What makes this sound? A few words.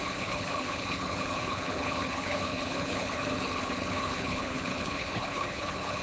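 machine hum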